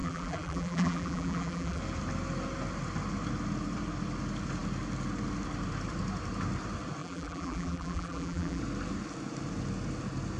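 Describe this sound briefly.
Kobelco crawler crane's diesel engine running steadily while it holds a precast concrete girder on its hook.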